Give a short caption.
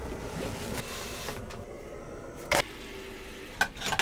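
Cooking handling sounds: a canister camp stove, a cupboard, a bowl and utensils being handled, giving scattered clicks, knocks and clatter.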